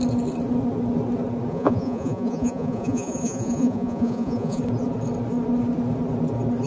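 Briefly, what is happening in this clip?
Thin masking tape being slowly peeled off a glazed ceramic planter: faint, irregular crackling and ticking.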